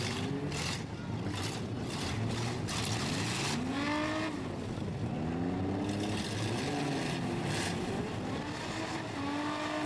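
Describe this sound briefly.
Several demolition-derby van engines revving up and falling back over and over as the vans reverse and charge, with frequent sharp bangs and crunches of the vans hitting each other.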